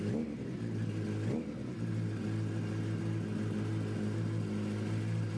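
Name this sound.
motorcycle exhaust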